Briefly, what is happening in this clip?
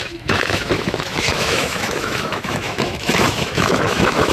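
A cardboard shipping box being handled and opened, with packing material rustling and crinkling and scattered knocks and scrapes.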